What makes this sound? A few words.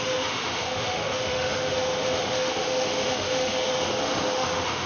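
drone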